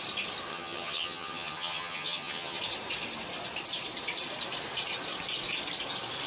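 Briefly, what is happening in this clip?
Sauce-glazed chicken skewers sizzling and crackling on a hot wire grill.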